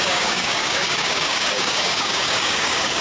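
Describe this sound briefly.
Waterfall's steady rushing noise as water pours down a rock face.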